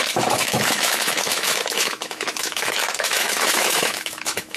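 Foil blind-bag packet crinkling and crackling as it is handled and opened by hand, a dense run of crackles with a short lull near the end.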